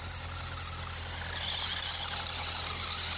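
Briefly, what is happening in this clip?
Small electric motor of a radio-controlled drift car whining, its pitch rising and falling again and again as the throttle is worked, over a steady hiss.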